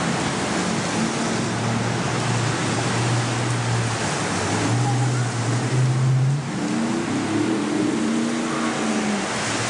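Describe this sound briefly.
Cars and trucks driving slowly through deep flood water on a street: engines running and tyres pushing through water over a steady rush of water noise.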